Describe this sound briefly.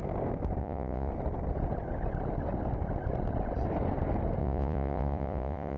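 Wind buffeting a head-mounted camera's microphone.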